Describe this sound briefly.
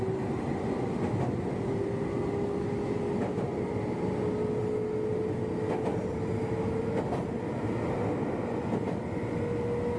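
Meitetsu 1200 series electric train running at speed. The wheels rumble on the rails with a few scattered rail clicks, and a drive whine rises slowly in pitch as the train picks up speed.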